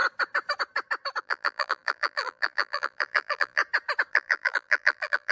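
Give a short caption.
A three-year-old female chukar partridge calling: a fast, unbroken run of clucking notes.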